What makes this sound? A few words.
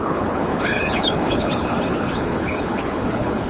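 finch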